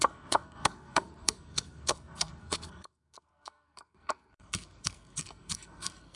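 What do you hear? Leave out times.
Stone pestle pounding chilies and garlic in a stone mortar into a chili-garlic paste.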